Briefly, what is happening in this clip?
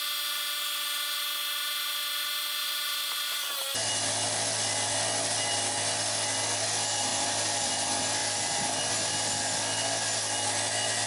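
Radley bench grinder running, its wire wheel scratching rust from a pitted steel axe head pressed against it: a steady motor hum under a rasping hiss of wire on metal.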